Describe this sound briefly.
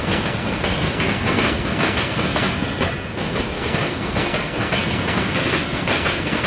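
Empty coke hopper cars rolling past, their wheels clattering steadily over the rail diamond crossing.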